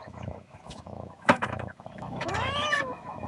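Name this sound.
cat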